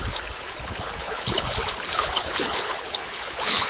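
River water lapping and trickling along the hull of a Pakcanoe folding canoe as it drifts downstream, with small drips and light splashes throughout and a brief hiss of water about three and a half seconds in.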